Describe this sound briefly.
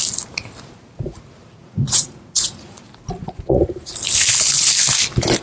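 A knife cutting through the fat and silverskin of a raw block of Japanese Black Wagyu kame-no-ko, with the trimmed fat being peeled away from the meat.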